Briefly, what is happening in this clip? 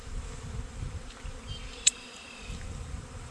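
Carniolan honeybees buzzing around the hives in a steady hum, over a low rumble.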